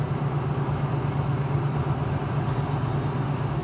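A steady low hum with an even faint hiss over it: a machine running in the background.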